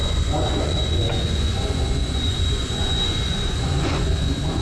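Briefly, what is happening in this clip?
Eachine E129 micro RC helicopter flying, its motor and rotor making a steady high-pitched whine.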